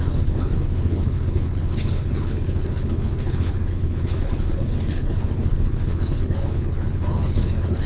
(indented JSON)
{
  "title": "內灣線, Hengshan Township, Hsinchu County - In the train compartment",
  "date": "2017-01-17 12:31:00",
  "description": "In the train compartment, tourist",
  "latitude": "24.71",
  "longitude": "121.18",
  "altitude": "254",
  "timezone": "Asia/Taipei"
}